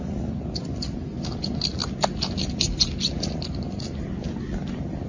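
A calico cat purring steadily, with light, quick clicks scattered through the middle of the purr.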